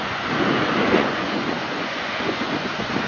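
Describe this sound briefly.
Embraer 190 jet's GE CF34-10E turbofan engines running as the aircraft turns onto the runway: a steady rushing noise growing slightly louder, with wind buffeting the microphone.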